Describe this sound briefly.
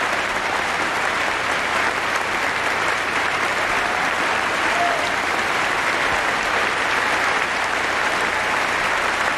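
A large theatre audience applauding, steady sustained clapping from a full house that holds at one level throughout.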